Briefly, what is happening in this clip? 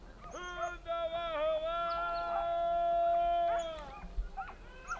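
A pack of hunting dogs barking and yelping in the brush, with short calls coming thick and fast throughout.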